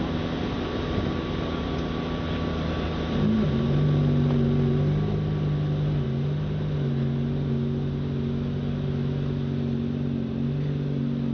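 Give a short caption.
Audi 2.5 TFSI turbocharged inline five-cylinder, fitted to a tuned VW Golf 7.5 R with a Garrett G35-1050 turbo, idling steadily.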